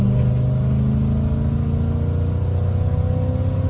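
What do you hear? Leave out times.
GMC 3500 pickup's engine accelerating under load, heard from inside the cab.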